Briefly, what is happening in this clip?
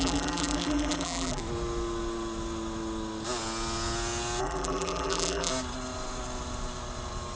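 Motorcycle engine accelerating through the gears.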